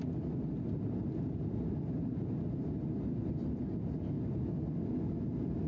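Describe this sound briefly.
Steady cabin noise of an Embraer E175 jet airliner in flight, heard from inside the cabin at a window seat: an even, deep drone from its two GE CF34-8E turbofan engines and the rushing air, with no change in pitch or loudness.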